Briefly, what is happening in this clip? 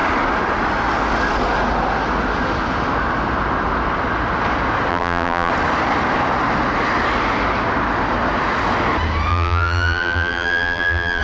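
Emergency vehicle siren on a wail.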